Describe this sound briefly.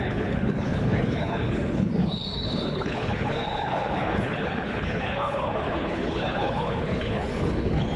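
People's voices calling and shouting in a large, echoing gymnasium, mixed with repeated short thuds.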